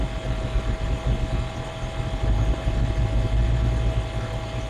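Steady low background hum with a thin, faint steady tone above it.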